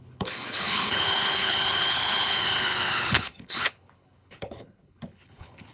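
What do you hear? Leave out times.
Workshop metalwork: scattered knocks.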